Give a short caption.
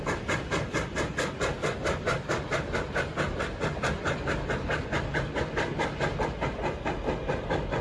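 Steam train passing.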